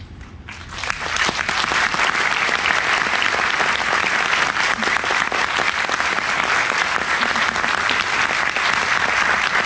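Concert audience applauding, breaking out about a second in and then holding steady and dense.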